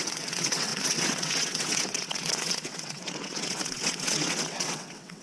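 Aluminium foil crinkling and rustling as a hand digs a piece of chicken out of a foil wrap. The rustling dies down near the end.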